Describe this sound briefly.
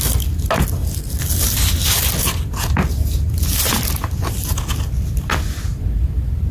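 Scratchy rustling in irregular bursts close by.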